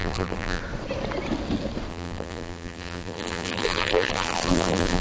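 A small hooked bass being reeled in beside a kayak, splashing and thrashing at the surface during the last second or two.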